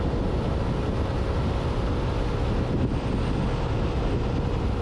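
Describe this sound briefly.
Royal Alloy GT150 scooter's engine running steadily at cruising speed, with wind rushing over the microphone.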